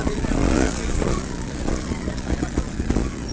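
Trials motorcycle engine idling close by, a steady low rapid putter.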